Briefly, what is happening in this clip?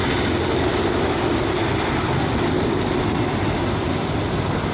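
Aircraft turbine engines.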